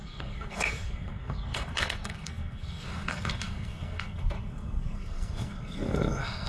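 Scattered light metallic clicks and knocks of a wheel hub's oil cap and bolts being worked loose by hand, with birds chirping faintly in the background.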